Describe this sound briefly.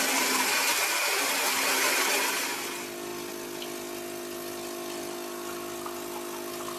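Philips fully automatic bean-to-cup espresso machine brewing a strong coffee.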